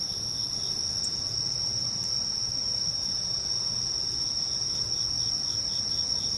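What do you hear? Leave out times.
Crickets and other night insects trilling in one steady, continuous high-pitched tone.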